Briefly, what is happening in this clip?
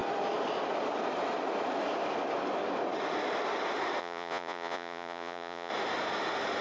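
SEPTA Broad Street Line Kawasaki B-IV stainless-steel subway cars running along an underground platform and slowing, a steady loud rumble of wheels on rail.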